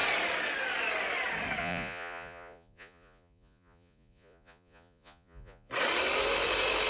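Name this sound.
reciprocating saw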